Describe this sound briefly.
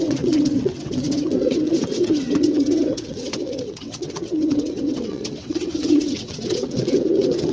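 Domestic pigeons cooing, one low coo after another with only short gaps between them.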